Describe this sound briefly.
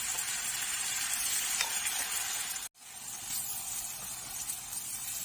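Hot oil sizzling and frying in an aluminium kadai.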